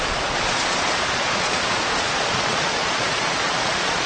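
Steady rushing of a nearby river, even and unbroken, with a few faint light clicks over it.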